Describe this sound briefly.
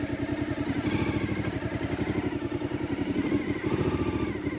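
A steady rushing noise.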